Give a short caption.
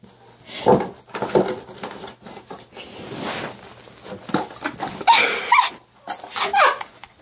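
A domestic cat meowing several times, with drawn-out calls that fall in pitch.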